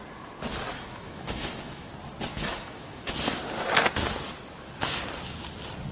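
Footsteps in snow, a soft step roughly every second, faint as the walker moves away uphill.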